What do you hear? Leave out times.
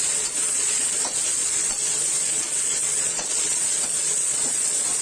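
Onion-tomato masala sizzling in hot oil in a metal pan while a metal slotted spatula stirs and scrapes through it, with scattered clicks of the spatula on the pan.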